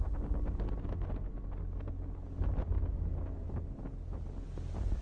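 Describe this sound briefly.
Strong wind buffeting the microphone on a ship's deck in a storm, with waves breaking and spray hissing against the hull over a deep, uneven rumble.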